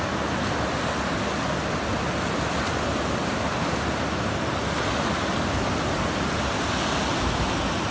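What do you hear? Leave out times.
Steady rush of the flooded Ganga's fast, muddy current running high.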